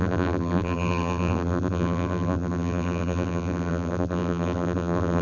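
Suzuki scooter's single-cylinder engine running steadily while riding, a low even hum, with a couple of light knocks about a second in.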